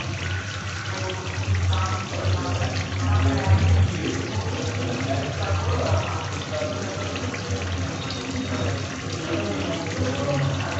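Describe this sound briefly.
Chicken curry gravy bubbling as it simmers in a kadhai.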